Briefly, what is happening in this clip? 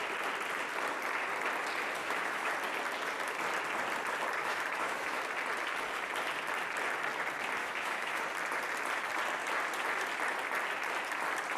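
A small audience applauding.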